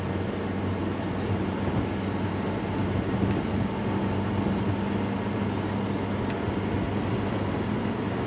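Steady cabin noise of a car cruising at highway speed, about 100 km/h: an engine drone with tyre and road noise, heard from inside the car.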